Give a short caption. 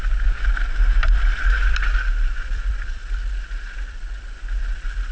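Wind rumble and riding noise on a helmet-mounted GoPro Hero3 Black as a mountain bike descends a dirt trail.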